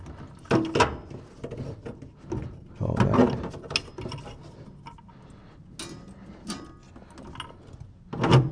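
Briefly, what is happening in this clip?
Metal gas manifold pipe of a gas furnace being worked into place against the burner assembly and sheet-metal cabinet: irregular knocks, clanks and rattles, about half a dozen of them loud.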